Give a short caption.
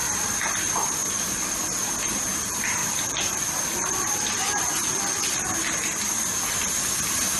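Food cooking in pots on a gas stove.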